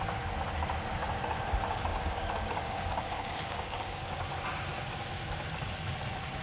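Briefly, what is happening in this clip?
Tsunami 2 sound decoder in an HO-scale GP9 model playing a diesel locomotive engine running steadily through the model's small speaker, with the model's wheels running on the rails.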